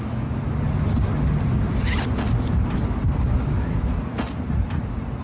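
Steady low rumble of street traffic, with a brief rustle about two seconds in and a few faint knocks after it.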